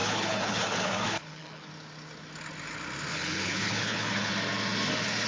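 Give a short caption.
Diesel engines of Volvo wheeled excavators running steadily.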